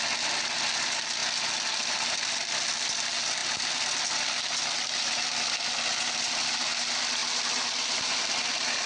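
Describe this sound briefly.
Mini tractor engine running steadily, driving a sugarcane de-trashing machine whose spinning drums strip dry leaves off the standing cane; a loud, continuous mechanical noise.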